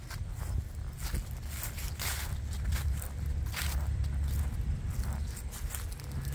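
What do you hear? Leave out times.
Wind rumbling on the microphone, with footsteps through grass and dry leaves and scattered rustles and knocks from handling.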